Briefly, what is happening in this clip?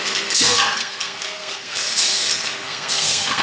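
Automatic LPG cylinder filling machines working: a steady hiss with repeated short, loud bursts of hissing air or gas as the filling heads act.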